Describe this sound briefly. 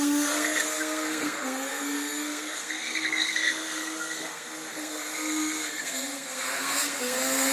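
Rear-wheel-drive coupe's engine held at high revs as the car drifts in circles, its rear tyres spinning and sliding on wet tarmac.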